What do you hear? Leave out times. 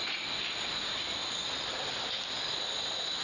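Wuppertal Schwebebahn suspended train running on its overhead steel rail: a steady, loud rumble of the wheels on the girder track, with a thin high-pitched whine held above it.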